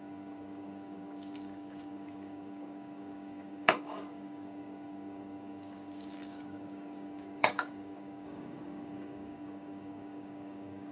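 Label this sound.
dishes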